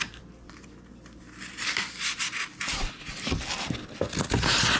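Paper pages of an old sales brochure rustling and crinkling as they are handled and turned, starting about two seconds in and growing busier toward the end.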